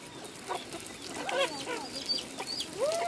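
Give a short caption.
Domestic chickens clucking and calling as they are fed grain.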